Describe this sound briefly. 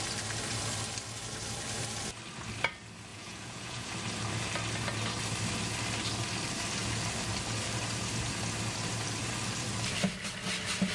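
Sliced sausage sizzling in a frying pan.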